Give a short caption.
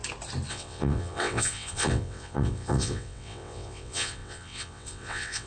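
Hands kneading and squeezing clear slime: irregular sticky clicks, pops and squelches as it folds and pulls apart.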